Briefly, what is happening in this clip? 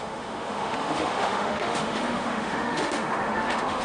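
Footsteps and scattered knocks on old wooden floorboards and stairs as people walk through a wooden house, with a faint creak.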